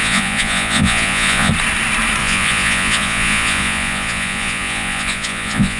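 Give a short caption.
Wind rushing over a GoPro mounted on a flying RC glider, a steady rush that swells and eases, with a low hum underneath.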